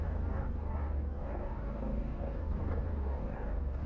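Honda Africa Twin CRF1100L's parallel-twin engine running at a steady pace while riding off-road, heard as an even low rumble.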